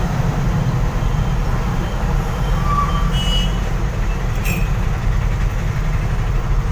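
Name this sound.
background hum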